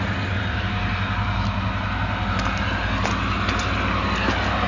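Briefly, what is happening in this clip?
Claas Jaguar self-propelled forage harvester working under full load, cutting and chopping whole-crop silage. It makes a steady deep engine drone under a broad rushing hiss that swells and eases, with the truck running alongside adding to the drone.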